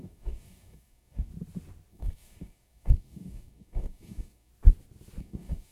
walk carpet
Walking on carpet in shoes
carpet, feet, floor, foot, footstep, footsteps, shoes, soft, step, steps, walk, walking